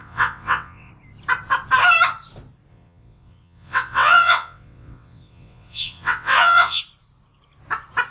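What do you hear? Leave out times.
A sequence of farm and garden bird sounds. First comes a noisy patter of splashing as a duck dabbles in shallow water.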